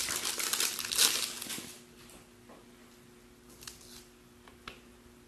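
Foil wrapper of a 1993-94 Fleer Ultra basketball card pack crinkling as it is torn and peeled off, for about two seconds. After that the cards are handled with a few faint clicks.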